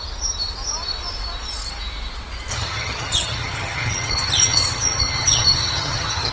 Martha-Stein-Weg, Bad Berka, Deutschland - A Feint Sign Of Spring Germany: Woodpecker in Space
Binaural recording of a feint sign of Spring 2021 in a Park in Germany. A Woodpecker can be heard in the right channel. There is a perception of height with the subtle calls of other birds. Date: 20.02.2021.
Recording technology: BEN- Binaural Encoding Node built with LOM MikroUsi Pro (XLR version) and Zoom F4.
Thüringen, Deutschland, 20 February 2021, 13:15